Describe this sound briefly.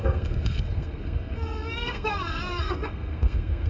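A toddler crying: two long, high, wavering wails.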